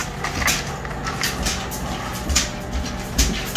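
Clear plastic clamshell packaging being handled: faint, irregular crinkles and clicks, with a few soft knocks near the end.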